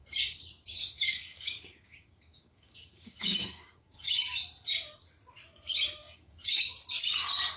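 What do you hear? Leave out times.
A person slurping curry laksa broth in a series of short, hissy sips, about a dozen in quick succession with brief pauses between.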